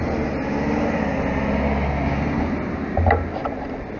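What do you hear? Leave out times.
Rumble of a small vehicle's wheels rolling over brick paving and asphalt, with wind on the microphone, a faint steady whine underneath, and sharp knocks as it jolts over bumps.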